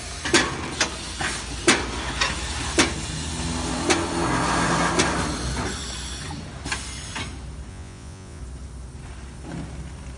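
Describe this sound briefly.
Automatic premade-bag packing machine running through its cycle: sharp clicks and knocks from its pneumatic grippers and cylinders, with air hissing, over a steady low machine hum.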